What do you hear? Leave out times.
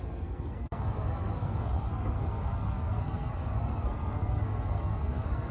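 Steady outdoor background noise, a low rumble with a hiss over it.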